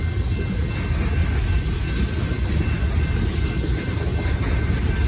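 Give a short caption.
Freight train's coal hopper cars rolling past: a steady low rumble of steel wheels on rail.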